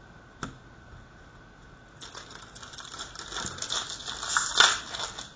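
Plastic wrapper of an Upper Deck Ice hockey card pack crinkling as it is handled and pulled open, building from about two seconds in and loudest near the end, with a single light click shortly before.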